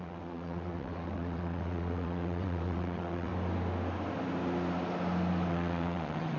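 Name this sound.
vehicle engine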